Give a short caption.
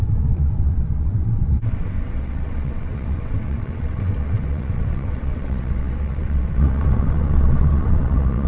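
Car interior driving noise: a steady low rumble of engine and tyres on the road, easing off in the last part as the car slows.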